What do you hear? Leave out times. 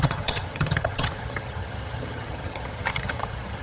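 Typing on a computer keyboard.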